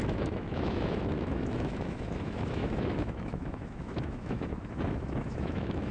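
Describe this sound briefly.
Wind buffeting the microphone: a steady low rumble that swells and dips with the gusts.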